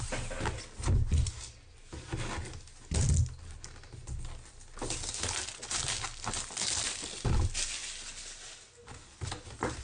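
Cardboard box and packaging being handled and opened: four dull thumps as the box is knocked and set down, with crinkling and tearing of packaging in between.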